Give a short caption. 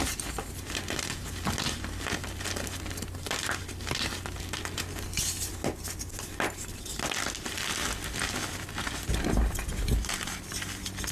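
Blocks of dyed gym chalk crunching and crumbling, a powdery, crunchy texture heard as a run of sharp, irregular crunches, bunched into clusters with short pauses between.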